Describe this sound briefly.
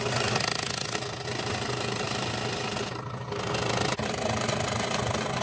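Ryobi 405 mm (16-inch) scroll saw running with a steady motor hum, its reciprocating blade rasping through a thin wooden board. The cutting noise drops away briefly a few times while the motor keeps running.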